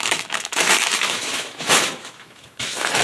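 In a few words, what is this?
plastic bag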